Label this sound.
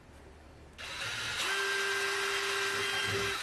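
cordless drill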